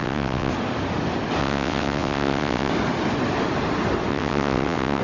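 White-water river rapids rushing through a narrow lava-rock gorge: a steady, loud rush of churning water.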